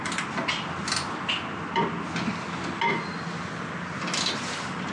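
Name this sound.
knocks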